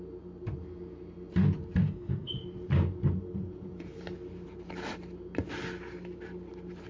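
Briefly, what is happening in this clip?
Hands breaking up a bowl of risen dough, with soft rustling and handling noises.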